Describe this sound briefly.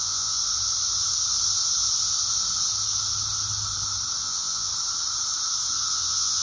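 Dense chorus of Brood X periodical cicadas: an ear-splitting, unbroken drone at two pitches, a high hiss over a lower whine, swelling and easing slowly.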